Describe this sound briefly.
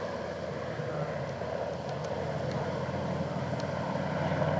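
NH90 military helicopter flying overhead.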